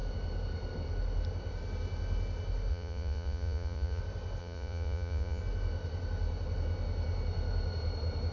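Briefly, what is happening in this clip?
Diesel-electric locomotive moving slowly on the track, its engine giving a steady low rumble under a constant high-pitched whine.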